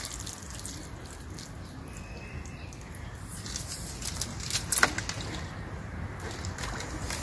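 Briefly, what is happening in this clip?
Water trickling and splashing from a small plastic toy watering can onto soil, with sloshing as it is dipped in a tub of water, over a steady low rumble.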